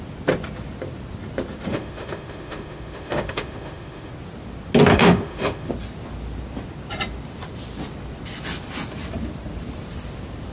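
Clear plastic food-dehydrator trays being handled, giving light scattered clicks and knocks, with a louder clatter of plastic about four and a half seconds in.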